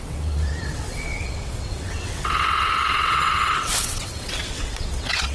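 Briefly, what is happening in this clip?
Lesser spotted woodpecker drumming on a branch.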